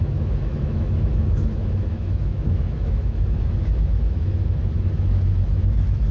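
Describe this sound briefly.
VIA Rail's The Canadian passenger train rolling along the track, a steady low rumble heard from inside its rear car.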